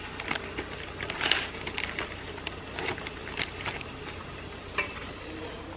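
Scattered light clicks, taps and rustles from cooking gear being handled at a small wood-burning camp stove, the sharpest near the start and a few more toward the middle.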